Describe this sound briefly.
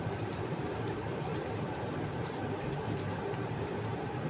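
Tempe strips frying in hot oil in a wok: a steady sizzle of bubbling oil, with a few sharp clicks of a spatula against the pan.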